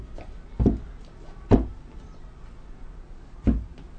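AirPods Pro retail box being handled, giving four short knocks: the first three about a second apart and the last near the end.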